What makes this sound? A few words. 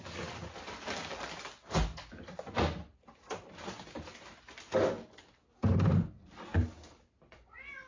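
cat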